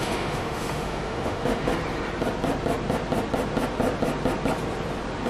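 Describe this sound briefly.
Graphite pencil scratching across hot-press watercolour paper in quick, short, rhythmic shading strokes, darkening the drawing.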